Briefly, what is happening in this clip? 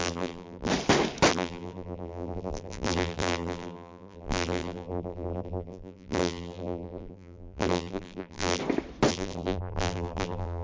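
Several Kalashnikov-pattern assault rifles on a firing range, firing single shots from a line of shooters. The shots come irregularly and sometimes overlap, each with a short echoing tail.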